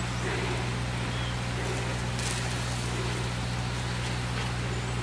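Steady low hum of a generator running, with faint outdoor background noise over it.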